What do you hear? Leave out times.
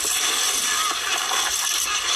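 Film soundtrack heard through laptop speakers: steady heavy rain with a Tyrannosaurus rex growling and roaring.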